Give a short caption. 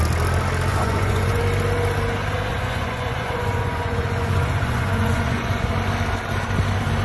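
Diesel farm tractor engine running hard and steady at high throttle, hauling a loaded trailer through soft, wet ground.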